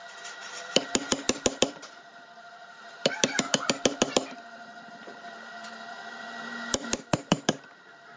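A chisel being driven into a timber beam by quick hammer blows, chopping out a mortise. The blows come in three rapid runs of six or seven strikes each, about a half, three and six and a half seconds in, over a faint steady hum.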